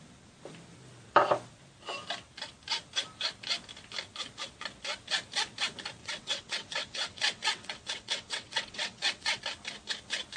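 A metal spoon scraping lemon cream through a fine wire-mesh sieve in quick, even strokes, about four a second, after a sharp knock about one and a half seconds in. The scraping cuts off suddenly near the end.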